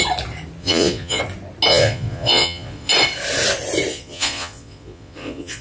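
Forks and spoons clinking and scraping on plates as two people eat noodles: irregular short clinks, the loudest about three seconds in.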